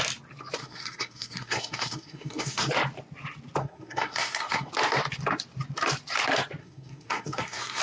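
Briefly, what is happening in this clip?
Cardboard box of hockey card packs being torn open and handled by hand, in irregular bursts of tearing, rustling and crinkling packaging.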